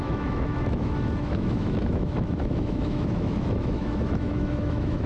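Passenger train running at speed, heard from aboard as a steady loud rush of wind and rail noise buffeting the microphone, with faint steady tones running through it.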